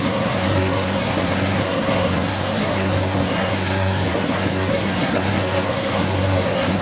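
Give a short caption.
Sightseeing river boat's engine running steadily at cruising speed: a deep hum that pulses evenly, with a steady whine above it, over the rushing churn of the wake behind the stern.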